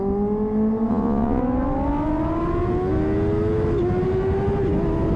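Kawasaki Ninja H2's supercharged inline-four engine pulling hard under full acceleration, its pitch rising steadily and dipping briefly about four seconds in, over wind noise on the bike-mounted microphone.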